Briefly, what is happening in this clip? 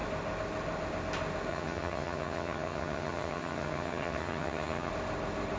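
Mobile crane's diesel engine running steadily under load as it lowers a heavy steel cofferdam, an even hum with a steady tone.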